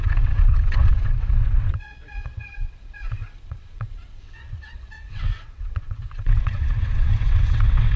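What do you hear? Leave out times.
Wind rumble on a helmet camera's microphone while a mountain bike is ridden fast.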